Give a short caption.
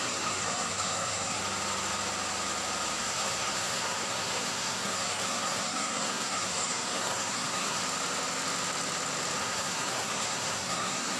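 Diesel machinery running in a ship's engine room: a loud, steady drone made of a low hum and a constant high whine.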